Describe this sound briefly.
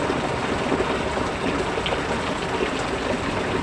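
Rain with rainwater pouring off a roof edge in streams and splashing onto a person and the wet pavement: a steady rush of falling water.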